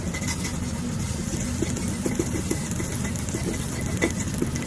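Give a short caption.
Beef bouillon cube being stirred and mashed into melted butter with a silicone spatula in a nonstick pan, the butter sizzling faintly, with light scraping clicks now and then. A steady low hum runs underneath.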